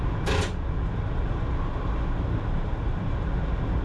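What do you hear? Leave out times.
Running noise inside the cab of an NS Mat '64 electric multiple unit under way: a steady low rumble from the running gear.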